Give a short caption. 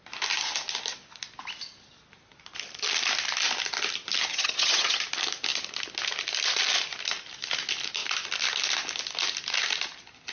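Blind-box packaging being handled and unwrapped: long stretches of crinkling wrapper.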